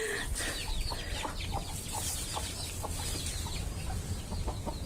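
Chickens clucking faintly: scattered short calls, some of them quick, high, falling peeps.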